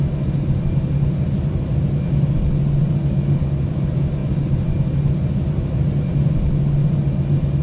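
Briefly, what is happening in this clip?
Steady flight-deck background noise of an Airbus A320 in flight: a constant low hum under an even hiss of airflow, unchanging throughout.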